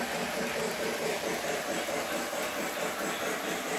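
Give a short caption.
Several Lionel model trains running at once on the layout's track: a steady rumble of motors and wheels, with a fast, even pulsing.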